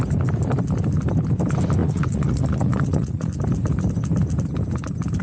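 Horse's hooves clip-clopping in a steady, continuous rhythm as it is ridden along a track, with a steady low rumble underneath.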